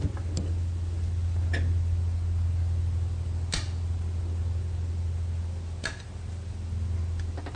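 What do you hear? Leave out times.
Small clicks and taps of hands handling a metal canister fuel filter and its rubber hose fittings.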